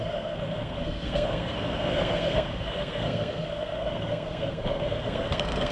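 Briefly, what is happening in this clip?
Steady rush of air over an RC glider's onboard camera in flight.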